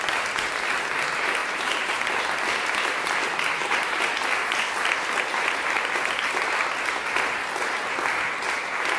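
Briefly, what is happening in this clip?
Audience applauding: dense clapping that starts abruptly, holds steady.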